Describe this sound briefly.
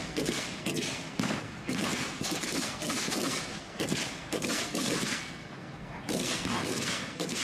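Sustained blank gunfire from WW2-era rifles.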